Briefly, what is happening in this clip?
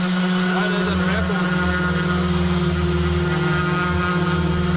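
Two Makita random orbital sanders, one corded and one cordless, running together and sanding plywood with a steady motor hum and whirr.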